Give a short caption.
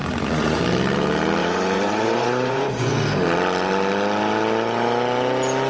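Turbocharged Mazda Miata NA6 engine accelerating hard through the gears.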